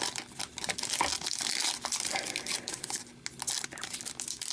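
Foil wrapper of a hockey card pack crinkling and tearing as it is opened by hand, in an uneven run of rustles and crackles.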